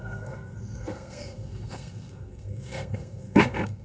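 A small scoop and hands working loose, dry planting medium into a plastic pot: faint rustling and scraping, with a few short, louder scraping knocks near the end.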